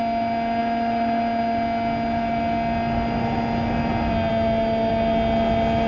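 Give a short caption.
Electric motor and propeller of a fixed-wing drone in flight, a steady whine that shifts pitch slightly a few times with throttle.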